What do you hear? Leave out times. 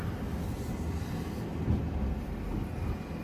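Car driving along a paved road, a steady low rumble of road and engine noise heard from inside the cabin.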